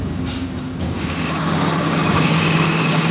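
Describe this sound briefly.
Metal lathe turning a steel sleeve: the cutting tool squeals in steady high-pitched tones over the machine's hum, and the pitch changes abruptly several times.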